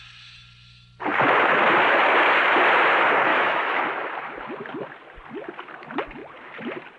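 A person diving into a swimming pool: a sudden loud splash about half a second in, then a rush of water that fades into bubbling, cutting off abruptly near the end.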